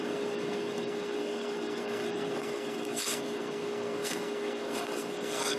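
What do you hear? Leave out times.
A Pro Plugger's steel tube being stepped into dry, sandy soil and pulled back out to cut grass plugs: gritty scraping and crunching in two stretches, with three sharp knocks.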